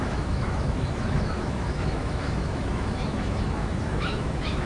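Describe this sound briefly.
Eurasian tree sparrows chirping.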